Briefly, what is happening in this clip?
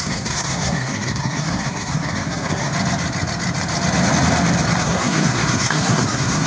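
A 1995 Ford F-150 pickup's engine idling steadily.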